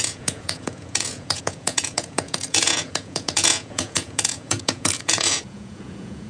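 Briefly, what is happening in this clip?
Plastic model-kit runner being snipped with side cutters: a quick, irregular run of sharp clicks and snips mixed with a few longer scratchy sounds of the plastic being handled.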